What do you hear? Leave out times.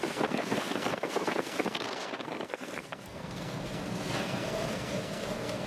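Hurricane wind gusting hard against the microphone with driving rain.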